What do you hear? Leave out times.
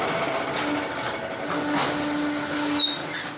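Concrete paver block making machine running: a steady mechanical hum with repeated knocks and clanks.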